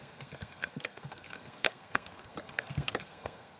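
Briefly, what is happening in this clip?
Computer keyboard typing.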